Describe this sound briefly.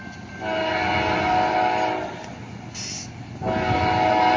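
Air horn of a KCS GE ES44AC diesel locomotive sounding a series of long blasts, with short breaks, for a grade crossing.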